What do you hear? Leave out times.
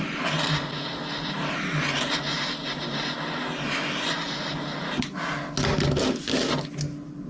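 Paracord crafting handling sounds: scissors snipping cord ends and tools knocking on a cutting mat, heard as several separate sharp clicks over a steady low hum.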